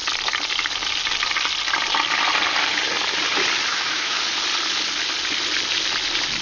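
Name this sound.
frying food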